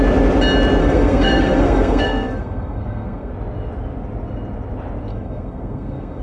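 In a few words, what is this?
diesel locomotive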